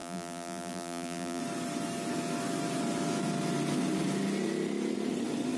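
Electric hair clipper running with a steady buzzing hum, getting louder over the first few seconds as it is worked along the side of the head.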